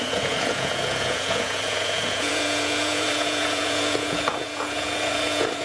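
Breville electric hand mixer running, its beaters whipping double cream that is being beaten until thick. A high motor whine climbs near the start and then holds steady, and a lower steady hum joins about two seconds in.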